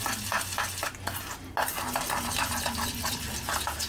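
Metal spoon stirring a thick oil-and-seasoning paste in a small stainless steel bowl, with irregular clinks of the spoon against the bowl, several a second. The sharpest clink comes about one and a half seconds in.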